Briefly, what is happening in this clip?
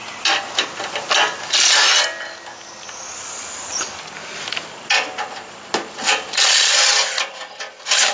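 Hand ratchet wrench clicking in short runs, again and again, as bolts are worked loose on a lawn tractor's muffler mounting.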